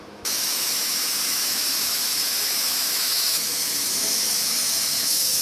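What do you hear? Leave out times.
Compressed-air paint spray gun spraying polyester primer.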